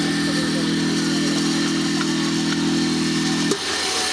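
Portable fire pump engine running steadily. Near the end the sound changes abruptly to a rougher, less even engine sound.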